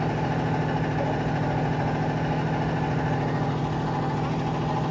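A boat's engine running steadily and loud, heard from on board the boat, with an even, unchanging throb.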